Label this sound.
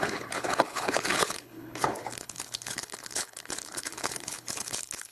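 foil wrapper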